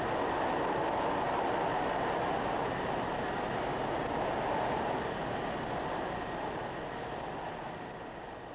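Audience applauding, a dense, even clapping that slowly dies away near the end.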